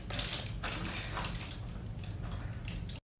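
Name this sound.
makeup brush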